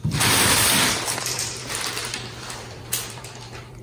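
Clear plastic bag crinkling and rustling as a cat climbs into it: a loud burst of crackling about half a second in, then fainter rustles and a sharp crackle about three seconds in.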